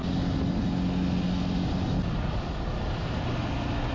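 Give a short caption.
Zontes G1 125's single-cylinder engine running as the motorcycle is ridden at steady engine speeds.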